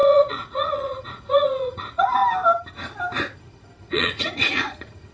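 A woman's excited, high-pitched squeals, several in a row with bending pitch, followed about three and a half seconds in by a short burst of breathy laughter.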